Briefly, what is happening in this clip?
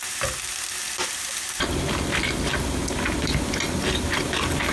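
Kimchi fried rice sizzling in a frying pan as it is stirred with a wooden spatula and perilla oil is added.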